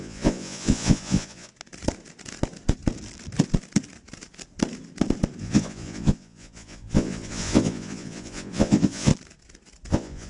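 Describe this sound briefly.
Consumer firework cakes firing at close range: a rapid string of pops and bangs.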